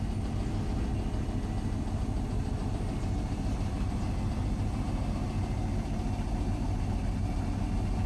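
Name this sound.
washing machine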